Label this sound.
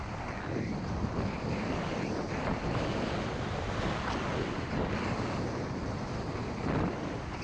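wind noise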